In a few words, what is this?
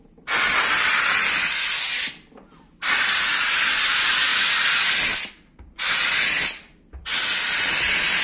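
steam cleaner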